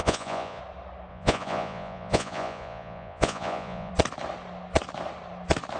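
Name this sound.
pistol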